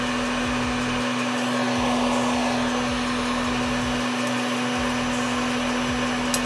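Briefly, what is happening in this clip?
Hot-air popcorn maker's fan and heater running with a steady whir and a constant low hum, the kernels still heating and not yet popping.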